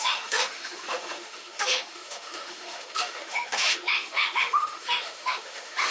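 Metal spatula scraping and knocking irregularly against a nonstick frying pan while stirring grated carrot halwa. There are a few short squeaks about four seconds in.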